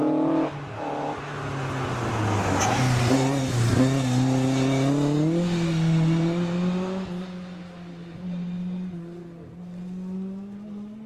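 Rally car engine revving hard through a bend, its pitch climbing and dropping with gear changes. It is loudest as the car passes, about two to six seconds in, then fades as it drives away.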